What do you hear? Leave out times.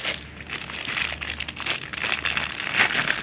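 Thin clear plastic bag crinkling in the hands, in irregular bursts, as a direct box is worked out of it.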